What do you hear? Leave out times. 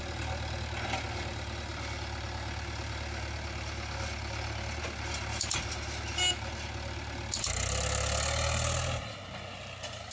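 Diesel engines of a JCB 3DX backhoe loader and a Mahindra 575 farm tractor running steadily.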